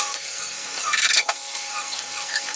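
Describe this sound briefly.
Tool work on stainless-steel sign letters: irregular scraping and rubbing.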